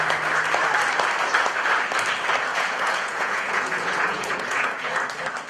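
Audience applauding, many hands clapping at once, fading away and cutting off near the end.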